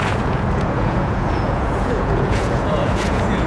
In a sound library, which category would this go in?
Soundscapes > Urban